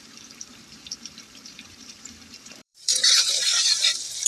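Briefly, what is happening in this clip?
A metal spoon stirring pork frying in a black iron wok.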